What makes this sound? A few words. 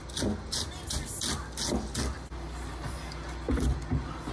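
fork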